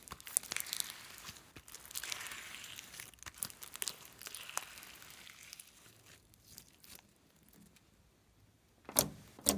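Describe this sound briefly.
Hands kneading and stretching sticky glitter slime: irregular wet squishing and crackling with small pops as the slime pulls apart.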